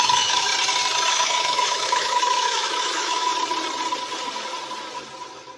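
Electric mitre saw's motor and blade winding down after being switched off, with a steady whine that falls in pitch and fades out over about six seconds.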